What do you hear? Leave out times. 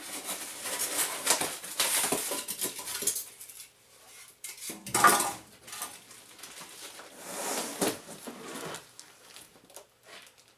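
Unpacking noises from a cardboard box: foam packing and plastic rustling and scraping, with clattering knocks.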